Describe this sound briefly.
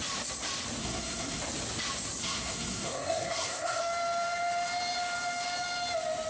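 Small steam locomotive running with a steady hiss of steam.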